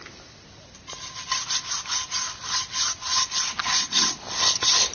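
Something being scrubbed clean by hand at the water's edge: a rhythmic rubbing of about four strokes a second that starts about a second in.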